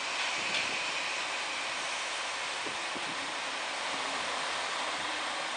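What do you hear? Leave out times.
KiHa 47 diesel railcar idling at the platform.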